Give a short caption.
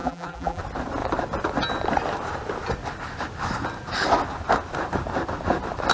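Gloved hands working a Mikuni carburetor loose from a Suzuki Quad Runner 160's engine, making soft scraping, rubbing and light clicking of metal and rubber.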